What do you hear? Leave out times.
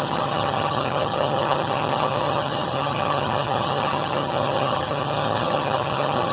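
John Deere 4020 tractor's six-cylinder engine running steadily under load, pulling a John Deere 337 small square baler that is picking up and baling hay.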